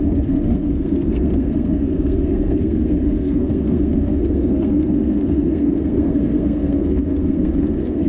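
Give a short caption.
Steady low rush of wind buffeting the microphone, mixed with tyre and road noise from a bicycle being ridden along pavement.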